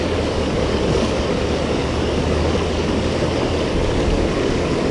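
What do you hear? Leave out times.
Shallow rocky stream running over riffles: a steady wash of flowing water.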